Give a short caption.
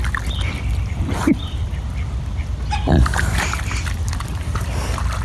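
A pig grunting a few times.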